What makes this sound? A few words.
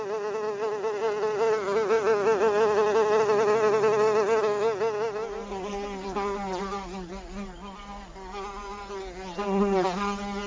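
fly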